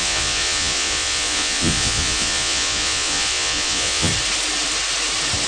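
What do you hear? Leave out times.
Chops frying in a pan: a steady sizzle, with a couple of faint ticks.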